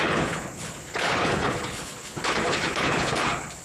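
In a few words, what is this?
power driver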